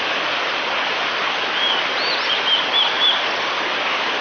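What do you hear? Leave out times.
Male blue-and-white flycatcher singing.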